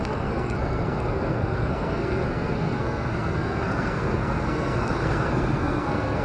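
Steady traffic noise of a busy city street, vehicles running by on a wet, snow-covered road, with no single vehicle or event standing out.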